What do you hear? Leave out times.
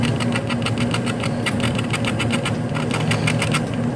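Knife blade scraping corroded copper plating off a circuit board in quick, repeated short strokes, over a steady low hum.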